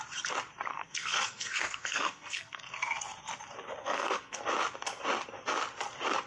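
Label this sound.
ice chewing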